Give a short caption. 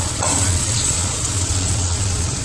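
Wooden spoon scooping spinach-and-chicken curry out of a karahi onto a plate, over a soft, steady sizzle from the hot pan.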